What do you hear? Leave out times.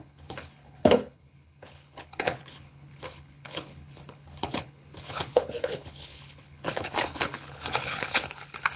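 Cardboard packaging being handled: a small accessory box lifted from the speaker's box and its inner tray slid out.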